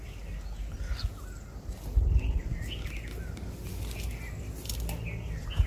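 Small birds chirping now and then over a low rumble of wind on the microphone, which swells into a heavier gust about two seconds in.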